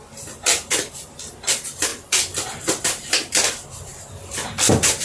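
A deck of playing cards being handled and shuffled by hand: a faint run of irregular crisp flicks and clicks, the loudest about five seconds in.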